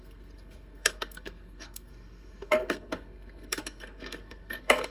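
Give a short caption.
Socket ratchet clicking as a nut on the seat's mounting bolt is turned, with a wrench holding the bolt. A few separate metal clicks come first.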